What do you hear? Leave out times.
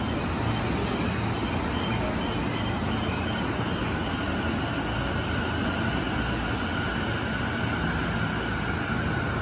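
Keiyo Line E233-5000 series electric train pulling out: steady running and rolling noise, with the traction inverter's whine slowly rising in pitch as the train accelerates.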